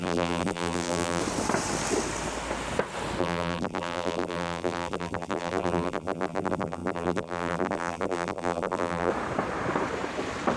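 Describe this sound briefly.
Aerial firework shells bursting all around: a dense, unbroken run of bangs and crackle, many overlapping, with no let-up.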